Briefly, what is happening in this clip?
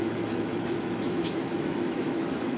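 Steady cabin noise inside a Boeing 737-700 on the ground before takeoff.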